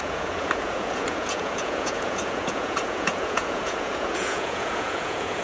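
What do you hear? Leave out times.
Wood cooking fire crackling, with sharp pops scattered over a steady hiss, as a small shark roasts on a stick spit.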